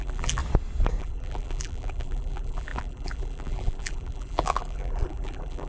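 Close-up eating sounds: a spoonful of soft cream dessert is taken into the mouth and chewed, with scattered small wet clicks of lips and spoon, the sharpest just before four and a half seconds in, over a steady low hum.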